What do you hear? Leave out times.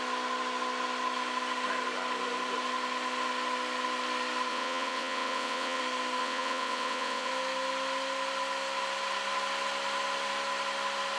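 Home-built angle-magnet pulse motor, a Bedini SG-style rotor, running steadily with a loud whirring hum.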